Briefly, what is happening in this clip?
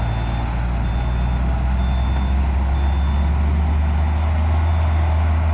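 Heavy diesel engine of earthmoving machinery running steadily under load.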